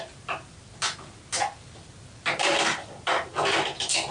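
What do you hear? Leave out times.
Irregular clicks and knocks of a portable computerised embroidery machine being handled and worked on by hand.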